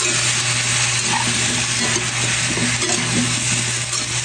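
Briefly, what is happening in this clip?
Chunks of squash and green papaya sizzling in hot oil in a metal wok while a metal spatula stirs and scrapes them against the pan. A steady low hum runs underneath.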